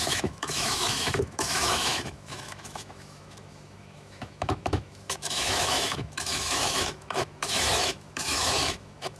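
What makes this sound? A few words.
spoon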